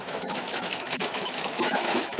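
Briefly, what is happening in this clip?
Shopping being unloaded and handled: scattered rustling, light knocks and clinks of bags and packaged goods being carried and set down.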